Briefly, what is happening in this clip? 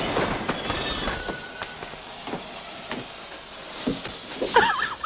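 The aftermath of a small homemade firework exploding.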